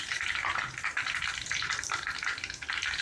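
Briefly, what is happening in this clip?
Chicken pieces deep-frying in hot oil in an iron kadai: a crackling sizzle while the cooked batch is lifted out with a wire-mesh skimmer.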